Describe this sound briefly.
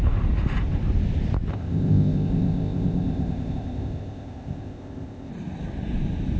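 Heavy wind buffeting the microphone over breaking surf.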